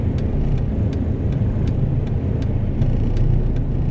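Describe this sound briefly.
Car idling at a standstill, heard from inside the cabin: a steady low engine hum.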